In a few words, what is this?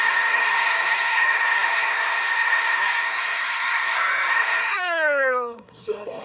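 human voice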